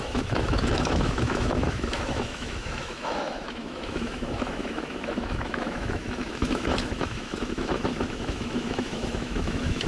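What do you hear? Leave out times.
Mountain bike riding down a rocky dirt trail: wind rushing over the microphone and tyres rolling over dirt and rock, with scattered sharp knocks and rattles as the bike hits bumps.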